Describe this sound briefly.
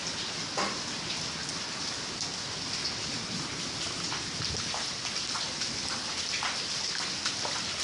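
Rain falling: a steady hiss with many scattered, sharper drop ticks.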